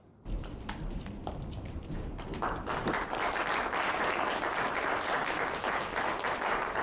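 Audience applause in a hall: a few scattered claps swell into full, continuous applause after a couple of seconds, then thin out near the end.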